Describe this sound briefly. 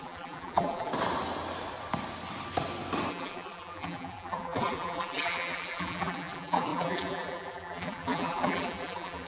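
Tennis balls being hit with rackets and bouncing on a hard court during a rally: a string of sharp pops at irregular intervals, each with an echo from the large indoor tennis hall.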